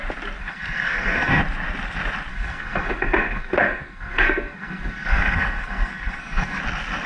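Hands handling a tipped-over Honda HRX217 push mower from underneath: a few sharp knocks and clunks, about four spread through the middle of the stretch, as the mower is shifted and its chute is turned.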